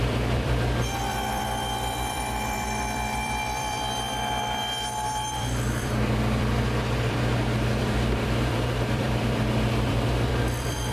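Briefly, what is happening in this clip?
Table saw running steadily with a constant hum, a little way in after a few knocks of handling. It cuts a plywood drawer part on the sliding table.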